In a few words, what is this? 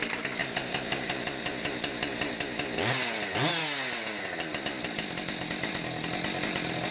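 chainsaw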